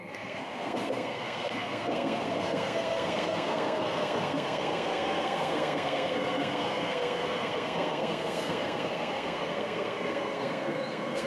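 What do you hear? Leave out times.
Elizabeth Line Class 345 electric multiple unit running in alongside the platform.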